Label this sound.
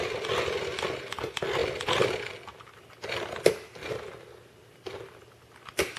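RC car motor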